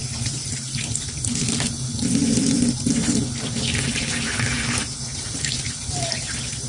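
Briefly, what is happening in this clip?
Tap water running into a sink while fish and shrimp are rinsed under it, with scattered clicks and knocks from handling.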